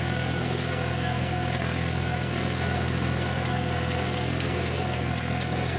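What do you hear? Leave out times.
John Deere tractor's diesel engine running steadily under load while ploughing.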